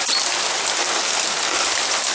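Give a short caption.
Rain falling on hard outdoor surfaces.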